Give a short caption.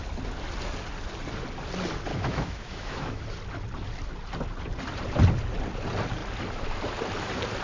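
Water rushing and splashing along the hull of a Melonseed sailing skiff under way, with wind buffeting the microphone.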